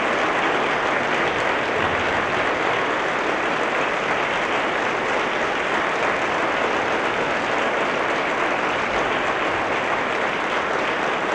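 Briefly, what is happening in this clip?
Concert hall audience applauding steadily.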